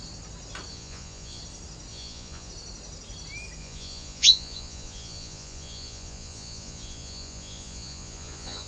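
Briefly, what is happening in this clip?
Steady, faint high chirring of crickets pulsing at an even pace, with a few short, sharp bird calls that drop quickly in pitch.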